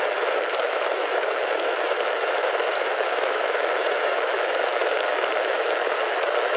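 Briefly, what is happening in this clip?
Steady static hiss from a Midland emergency radio's speaker tuned to AM 1020, with the station's signal too weak to be heard through the noise.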